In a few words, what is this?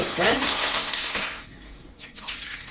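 plastic bag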